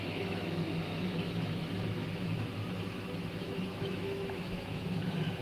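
Steady low hum with an even watery hiss from a running saltwater aquarium's pumps and water circulation.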